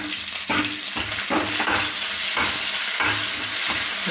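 Hot oil sizzling as green chillies, curry leaves and mustard seeds fry for a tempering (tadka). A steel spoon stirs through it, knocking and scraping against the metal pan in repeated strokes.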